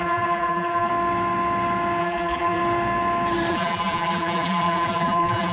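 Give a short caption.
Machinery running steadily with several droning whines.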